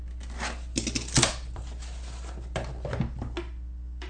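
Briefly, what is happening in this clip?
Hands opening a trading-card box: scattered rustles, scrapes and taps of cardboard and plastic packaging.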